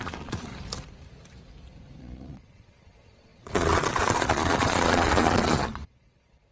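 Car tyre squashing old fruit with a few crackles over a low rumble, then, after a short lull, a loud dense crunching for about two and a half seconds as the tyre rolls over a pile of crunchy snack foods, stopping suddenly.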